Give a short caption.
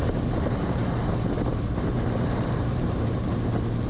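Motorcycle engine running steadily at cruising speed, with a constant low hum and heavy wind rush over the microphone.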